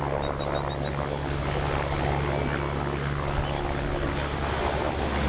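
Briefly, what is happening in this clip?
Steady low engine drone with a hum that shifts pitch a few times, over a broad even noise.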